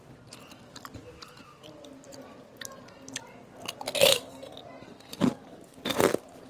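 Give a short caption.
Close-miked eating of a hand-fed mouthful of rice and jackfruit curry: soft mouth clicks.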